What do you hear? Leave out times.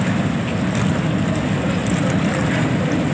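Steady low rumble from a large passenger ship lying at the quay, with no distinct tones or sudden sounds.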